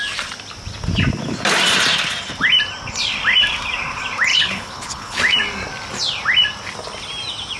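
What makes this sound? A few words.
shovel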